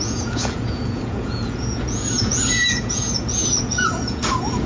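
Puppies whining from their travel crates: a string of short, high-pitched cries, bunched in the middle.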